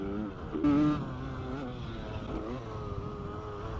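Suzuki RM80/85 two-stroke single-cylinder motocross engine revving up and down as the bike is ridden over the dirt track, its pitch rising and falling with the throttle. About a second in there is a short, sharp, louder blip before it settles back to a steady run.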